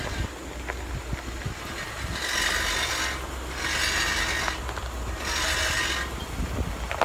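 Rubbing and scraping sounds: scattered small clicks, then three hissy scrapes of under a second each in the middle, over a steady low rumble.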